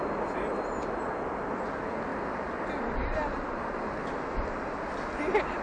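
Airbus A380-800 jet engines at landing power as the airliner flares low over the runway, a steady even jet rumble.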